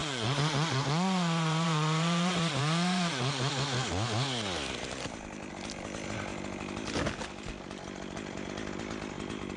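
Stihl two-stroke chainsaw running at high revs as it cuts through a walnut trunk, its pitch dipping each time it bogs under load, then winding down about four seconds in. A single sharp thump follows near seven seconds in.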